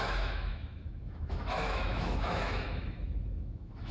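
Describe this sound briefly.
A karateka performing the Jion kata: a run of sharp, hissing bursts as he breathes out hard and his gi snaps with each strike and block. They come in quick clusters of two to four, with short pauses between.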